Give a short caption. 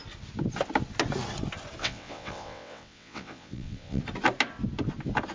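Irregular clicks, taps and light rattles of hands fitting a blower motor and handling metal and plastic parts in a vehicle's engine bay.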